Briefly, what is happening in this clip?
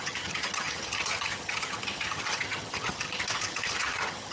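Typing on a computer keyboard: quick runs of key clicks.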